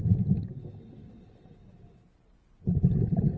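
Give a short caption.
Scuba diver's exhaled breath bubbling out of the regulator, heard underwater.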